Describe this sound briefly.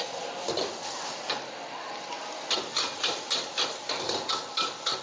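Fried rice sizzling in a wok over a gas burner, with a metal ladle scraping and clanking against the wok as the rice is stirred and tossed.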